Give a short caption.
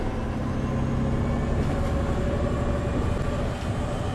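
MAN A22 Euro 6 city bus with Voith automatic transmission heard from inside the cabin while under way: the engine and drivetrain run steadily over road noise.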